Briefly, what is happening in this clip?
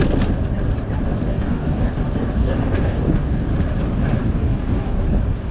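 Wind buffeting the microphone of a camera on a moving bicycle, a steady low rumble mixed with road and tyre noise. A few sharp clicks or rattles break through.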